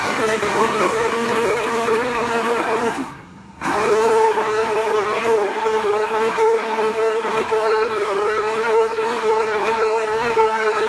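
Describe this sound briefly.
Hand-held stick blender running steadily while it purées chunky tomato and bean soup in a jug.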